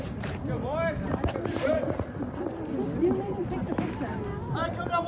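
Spectators and players talking and calling out at a baseball game, with a single sharp click a little under one and a half seconds in.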